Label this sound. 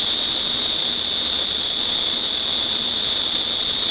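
cricket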